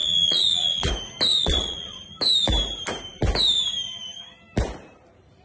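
Fireworks going off: a run of sharp bangs from bursting shells, overlapped by about five whistling rockets, each giving a high whistle that falls slightly in pitch over about a second. The bangs and whistles stop about five seconds in.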